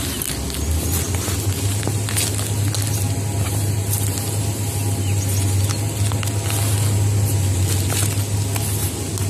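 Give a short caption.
Footsteps crunching and scuffing on a bed of river pebbles and gravel, over a steady low rumble.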